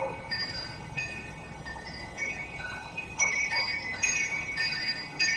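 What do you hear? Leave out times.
Wind chimes ringing.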